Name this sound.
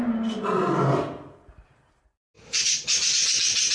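lion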